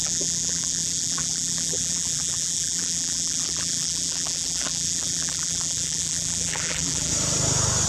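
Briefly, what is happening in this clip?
A steady high insect drone with scattered light clicks.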